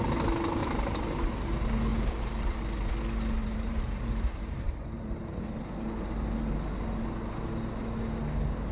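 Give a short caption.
Scania R440 truck's 13-litre straight-six diesel engine idling steadily, with a few sharp clicks and knocks as the cab door is opened and handled.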